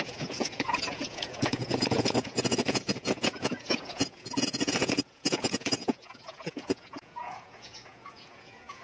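Metal clinking and knocking of steel transmission gears, synchronizer parts and hand tools being handled and tapped together on a mainshaft, in quick clusters of sharp clicks. It goes much quieter about six seconds in.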